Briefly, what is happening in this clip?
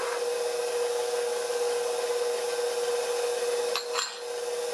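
KitchenAid Professional 600 bowl-lift stand mixer running steadily at one even pitch, its flat beater creaming butter and sugar in the stainless steel bowl.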